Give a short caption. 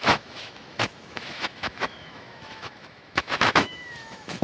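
Kittens mewing faintly, a few thin high calls that fall in pitch. Loud, sharp crunches in snow come in clusters.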